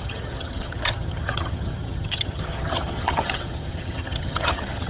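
A few faint, crisp snaps and crackles, about one a second, from a cabbage head's leaves being handled and cut with a knife during harvesting.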